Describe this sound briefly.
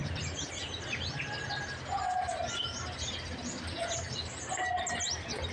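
Many small birds chirping in quick, high, twittering calls, with a few lower, briefly held notes now and then.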